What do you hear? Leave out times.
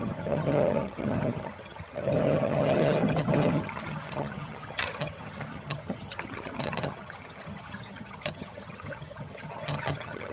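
Paddling a Wenonah canoe: paddle strokes swishing and splashing in the creek water, with a few sharp knocks along the way.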